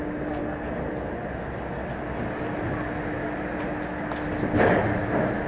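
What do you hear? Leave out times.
B&M floorless roller coaster train rolling slowly through its station, a steady mechanical rumble with a faint constant hum.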